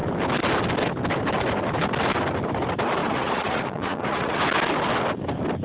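Strong wind, around 50 miles an hour, buffeting the microphone: loud, continuous wind noise.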